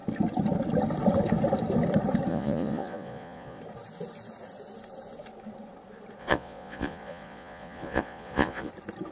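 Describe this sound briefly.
Scuba diver's breathing heard underwater.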